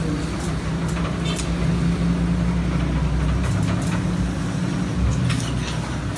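A steady low machine hum, with a few light clicks about one and a half seconds in and near the end.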